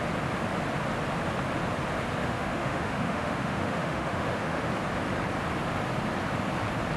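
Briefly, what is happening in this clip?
Waterfall: a steady, loud rush of white water pouring over a wide rock ledge into a churning plunge pool.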